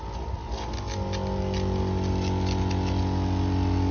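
Electric pump of a VANTOOL carpet pre-sprayer running with a steady hum while water sprays from the wand, with scattered faint clicks. About a second in, the hum changes and settles into a steadier, lower tone as the pump primes the line to full pressure.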